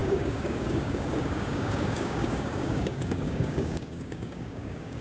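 Airport luggage trolley rolling across a tiled floor, a steady low rumble with scattered clicks that eases off about four seconds in.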